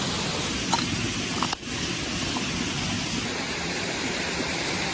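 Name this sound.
stream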